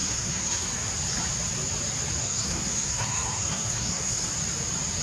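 Steady high-pitched drone of an insect chorus, with a low steady rumble underneath.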